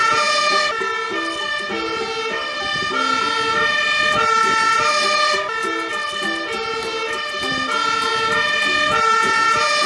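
Fire engine's two-tone siren sounding, switching back and forth between a higher and a lower note, from a Magirus aerial-ladder fire truck.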